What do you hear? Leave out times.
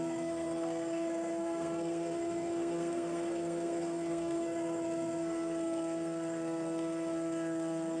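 Zagi flying wing's motor and propeller running at a steady throttle: a loud, even whine with a fixed pitch, picked up close by the phone riding on the plane.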